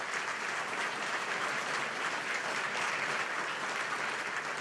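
An audience in a banquet room applauding steadily, a dense patter of many hands clapping.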